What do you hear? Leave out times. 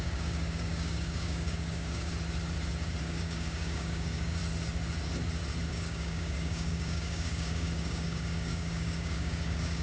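High-speed passenger ferry's engines running steadily at cruising speed: a loud, even low drone that does not change.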